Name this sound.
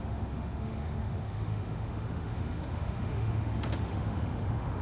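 traffic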